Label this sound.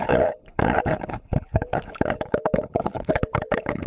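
water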